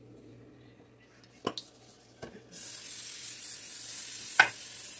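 Aerosol can of PAM cooking spray hissing in one steady spray of about three seconds, starting about halfway in. A few light clicks and taps from handling come before and during it.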